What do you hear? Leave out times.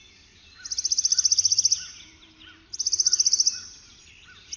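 Chipping sparrow calling and singing. It opens with a run of high, thin single chip notes that slow down.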